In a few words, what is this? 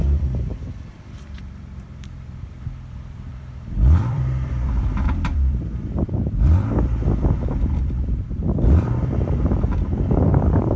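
car exhaust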